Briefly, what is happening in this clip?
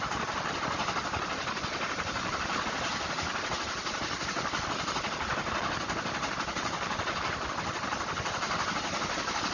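BR Standard Class 9F 2-10-0 steam locomotive 92134 working hard up a steep 1 in 49 gradient, heard from the carriage behind its tender through a phone microphone: a dense, steady sound that does not let up.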